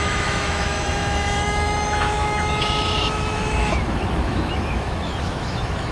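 Radio-controlled He 162 model jet's motor whining steadily in flight, then cutting out abruptly about three and a half seconds in as the model loses power.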